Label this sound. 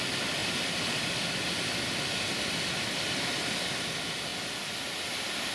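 flowing water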